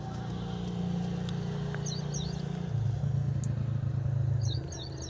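A motor vehicle's engine running steadily, turning louder and lower for a couple of seconds from about two and a half seconds in, with a few short bird chirps in the middle and near the end.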